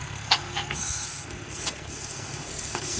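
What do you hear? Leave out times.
A tractor engine runs steadily while a McHale trailed bale wrapper wraps a round bale in stretch film and tips it off.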